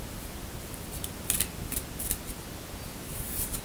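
Reading cards being handled and drawn from the deck: a few short, sharp ticks and snaps against a quiet room.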